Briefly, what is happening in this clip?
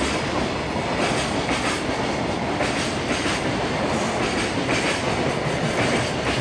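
Long container freight train passing close by, its flatcar wheels clattering over the rail joints in repeated clicks over a continuous rolling rumble.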